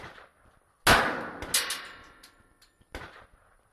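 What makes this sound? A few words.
pistol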